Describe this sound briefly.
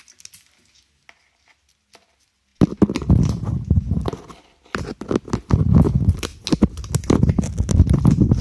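African grey parrot working at the phone taped to the aviary wall with its beak and feet.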